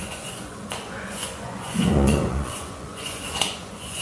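Plastic wide-tooth comb drawn down through wet, conditioner-coated curly hair to detangle it: faint, short combing strokes, with a brief low rumble about halfway through.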